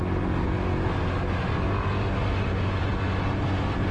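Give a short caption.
Motorcycle engine pulling away.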